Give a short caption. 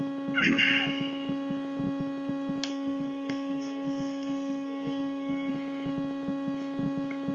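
Steady electrical hum with several overtones in the recording's background.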